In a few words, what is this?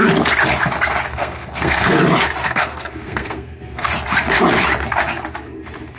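dog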